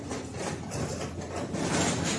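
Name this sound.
reach truck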